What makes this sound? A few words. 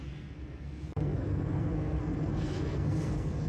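car interior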